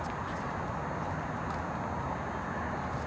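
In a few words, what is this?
tennis ball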